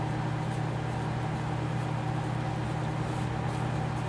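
A steady low hum runs underneath everything, with faint scratchy ticks of a small wire whisk stirring dry powder in a plastic tub.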